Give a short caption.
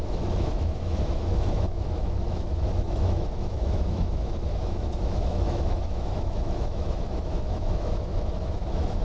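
Scania coach cruising on a highway, heard from inside the cabin: a steady low engine and tyre rumble.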